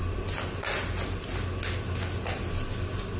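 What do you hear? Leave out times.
A tarot deck being shuffled by hand, the cards clicking and snapping irregularly.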